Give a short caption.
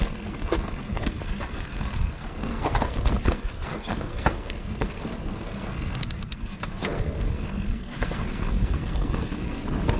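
Mountain bike being ridden along a rough dirt trail: a steady low rumble of rolling and air noise, with frequent rattles and knocks from the bike over bumps.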